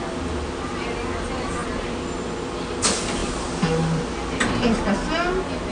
Soundscapes > Urban
Public address system announcing arrival to División del Norte train station in Guadalajara, México.